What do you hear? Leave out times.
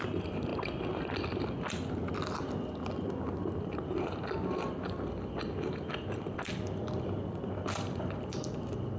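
A person chewing and crunching batter-fried chicken and chow mein noodles.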